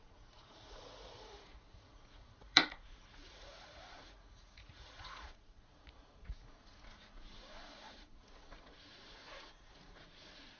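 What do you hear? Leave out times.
Nylon paracord being pulled through the loops of a knotwork mat, making soft, irregular rasping swishes.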